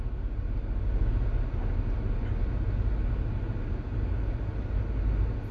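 Steady low background hum with a faint even hiss, with no distinct handling sounds.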